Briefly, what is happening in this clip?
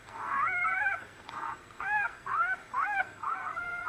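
One-week-old Australian Bulldog puppies crying in short, high, repeated squeaks and whimpers.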